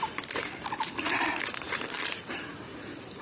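Fresh banana leaf crinkling and rustling as it is folded by hand into a packet, a run of small crackles that dies away about two and a half seconds in.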